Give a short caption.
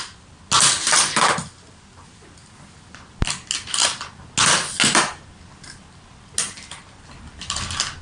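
Die-cast toy cars clattering and rattling as they are handled and rummaged through, in short irregular bursts with pauses between them.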